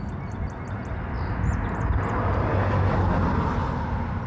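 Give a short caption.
Lakeside outdoor ambience.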